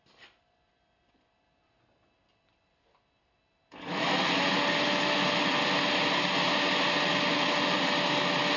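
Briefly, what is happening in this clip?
A few light clicks.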